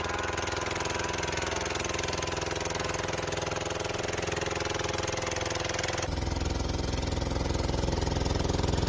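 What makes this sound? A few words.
boat engine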